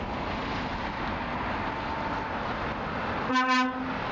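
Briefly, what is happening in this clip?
Heavy lorries passing, diesel engines and tyres running steadily.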